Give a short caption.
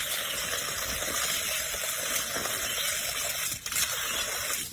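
Thin stream of water trickling steadily over the rim of a plastic stock tank and spilling onto the ground.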